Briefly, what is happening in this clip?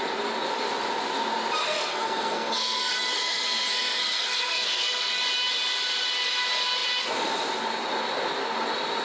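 Sawmill circular saw bench running with a steady whine.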